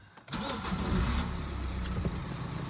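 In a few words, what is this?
car engine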